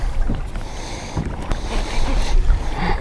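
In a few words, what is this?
kayak on water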